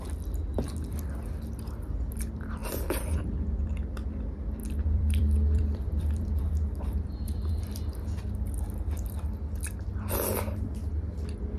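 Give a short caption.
Close-miked chewing of hand-eaten dal and rice, with many small wet mouth clicks. Fingers mix the lentils and rice on a steel plate between mouthfuls.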